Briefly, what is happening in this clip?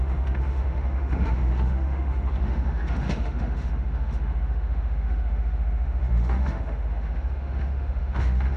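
Bulldozer's diesel engine running steadily under load, a deep low hum.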